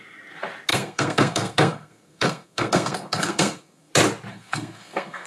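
Typing on a computer keyboard: quick runs of key clicks, in three bursts with short pauses between.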